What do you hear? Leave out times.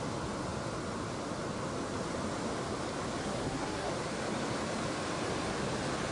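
Small waves breaking and washing up a sandy beach: a steady hiss of surf that swells and eases slowly.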